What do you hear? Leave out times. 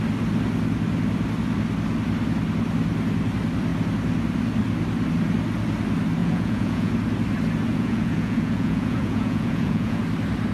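Boat engine running steadily under way, with a loud rush of water and wind noise.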